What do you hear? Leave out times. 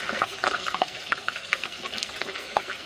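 Potato slices deep-frying in hot oil, a steady sizzle thick with quick pops and crackles as the chips crisp.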